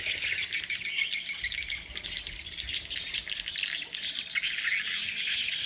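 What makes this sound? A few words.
birds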